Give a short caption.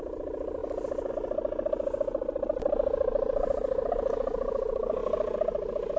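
A kite's hummer droning in the wind.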